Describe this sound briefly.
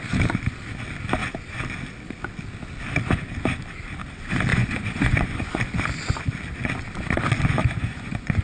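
Rushing, swishing noise of a fast run down through deep powder snow, rising and falling with each turn. Wind buffets the camera's microphone, with scattered thumps and knocks.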